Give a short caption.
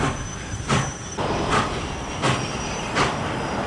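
Nickel Plate Road 765, a 2-8-4 Berkshire steam locomotive, moving slowly with its train.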